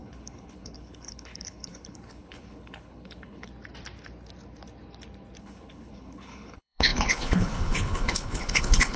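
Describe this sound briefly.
Cats chewing food at close range in three clips.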